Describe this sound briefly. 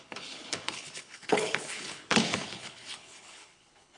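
Handling noise from an extension cord being pulled across a workbench and a power-tool plug being fitted into its socket.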